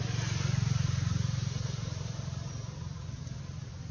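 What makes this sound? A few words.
motor vehicle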